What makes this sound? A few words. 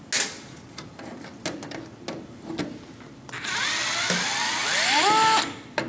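electric screwdriver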